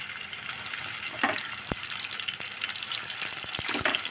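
Dried prawns frying in hot oil in an aluminium pan: a steady sizzle with scattered crackles and a few sharp pops.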